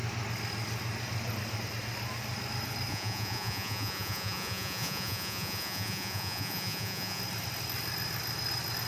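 Off-road 4x4's engine running steadily at a low, even pitch.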